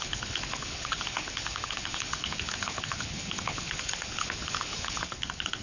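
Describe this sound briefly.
Computer keyboard typing in quick runs of keystrokes over steady rain.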